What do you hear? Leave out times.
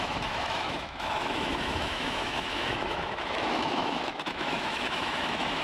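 Short skiblades sliding and carving down hard, groomed snow: a steady scraping hiss from the edges on the firm surface, with wind buffeting the microphone.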